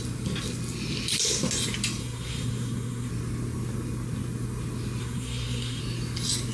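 Kitchen scissors snipping through a raw chicken's wing: one loud, sharp snip about one and a half seconds in, and a fainter snip near the end. A steady low hum lies underneath.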